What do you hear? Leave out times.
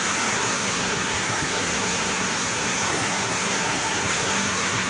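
Concrete trailer pump running: a loud, steady mechanical drone that goes on without a break.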